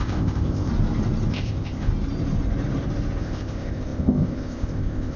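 Small passenger boat's engine running, a steady low rumble with a constant hum, heard from inside the boat's covered cabin.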